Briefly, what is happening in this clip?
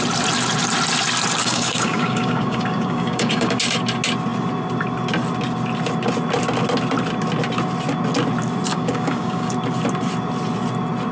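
Studio work noise over a steady background hum.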